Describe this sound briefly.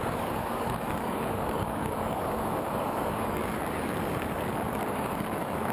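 Steady rushing wind noise from air streaming over the onboard camera's microphone on a SkyWalker 1900 FPV plane in flight.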